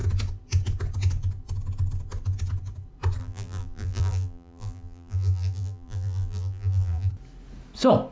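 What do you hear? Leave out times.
Typing on a computer keyboard: faint, irregular runs of key clicks broken by short pauses.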